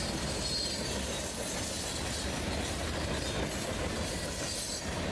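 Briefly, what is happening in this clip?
Freight train cars rolling past: a steady rumble of steel wheels on the rails, with short high wheel squeals now and then.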